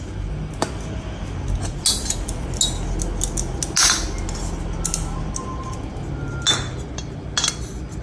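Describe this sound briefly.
Handling clicks and clinks as a gas canister's plastic cap is taken off and an MSR PocketRocket Deluxe stove is screwed onto the canister, with small plastic and metal parts knocking together.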